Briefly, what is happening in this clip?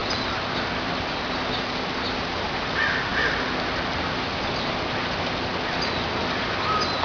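Outdoor ambience: a steady background hiss with scattered faint bird calls and faint distant voices. A low steady hum runs underneath.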